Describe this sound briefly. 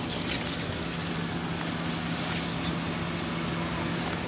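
Grapevine leaves rustling and brushing against the phone as it is pushed through the vines.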